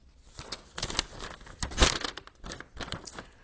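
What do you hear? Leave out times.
A folded sheet of paper being unfolded and handled: irregular crinkles and rustles close to the microphone.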